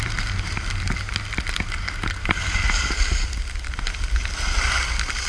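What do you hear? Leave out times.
Wind rushing over and buffeting a pole-mounted action camera's microphone as a skier runs downhill, with the hiss and scrape of skis on packed snow.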